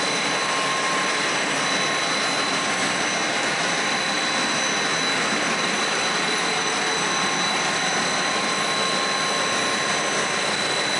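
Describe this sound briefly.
Loud, steady machine-shop running noise: an even hiss and hum with several thin, steady high-pitched whines.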